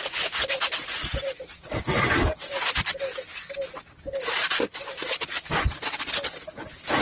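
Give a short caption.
A cloth rubbing and wiping over a bench grinder's water-stone wheel and metal housing, in short scrubbing strokes, with sharp handling knocks and clicks.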